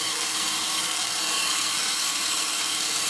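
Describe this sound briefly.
Bowl gouge cutting the face of a mahogany blank spinning on a wood lathe.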